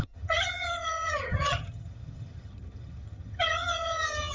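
Kitten meowing twice: two long, drawn-out meows about three seconds apart, with a sharp click between them.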